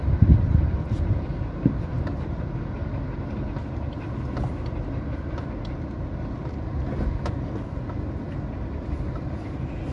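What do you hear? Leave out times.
Inside a Suzuki Jimny's cabin as it crawls down a rough, rocky track: a low vehicle rumble with irregular knocks and jolts as the wheels go over loose rocks.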